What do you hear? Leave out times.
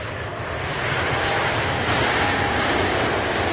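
Pratt & Whitney PW1127G-JM geared turbofan engines of an Airbus A320neo airliner landing: a faint, slowly swelling jet rumble through the approach and touchdown.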